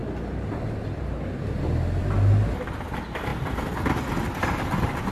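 City street traffic: a vehicle's low rumble builds and fades in the first half, then louder, denser traffic noise follows.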